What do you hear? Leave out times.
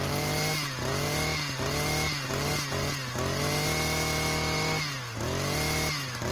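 Ryobi 23cc two-stroke brush cutter engine with a chainsaw-type carburettor, running and being revved over and over. It revs up quickly from idle in many short blips.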